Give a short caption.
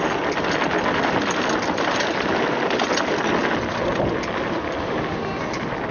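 Bicycle tyres rolling fast over loose gravel and dirt on a downhill track: a steady rushing noise with scattered clicks of stones.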